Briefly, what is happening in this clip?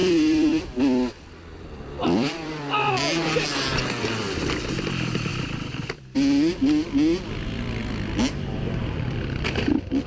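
Dirt bike engine revving.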